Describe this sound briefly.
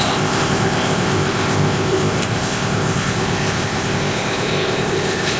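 A small motor running steadily with a constant low hum.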